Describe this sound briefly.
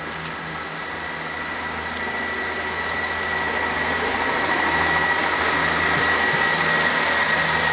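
Express Sprinter diesel multiple unit pulling away under power: a steady diesel drone with a thin high whine over it, growing louder as it accelerates toward and past the listener.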